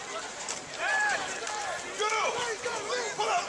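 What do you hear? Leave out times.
Football players and coaches shouting outdoors.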